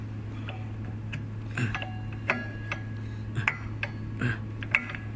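Irregular light metallic clicks and taps, about a dozen, some with a brief ring, as the metal parts of a split-type mechanical carbon seal are pushed by hand into place on a compressor rotor shaft. A steady low hum runs underneath.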